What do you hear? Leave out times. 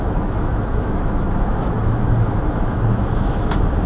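City bus driving in traffic: steady engine and road noise from the bus, with occasional light clicks and rattles.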